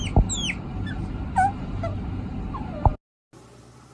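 A bird making several short chirps that fall in pitch, with two sharp knocks, one near the start and one just after three seconds. The sound then cuts off suddenly and comes back as a faint hiss.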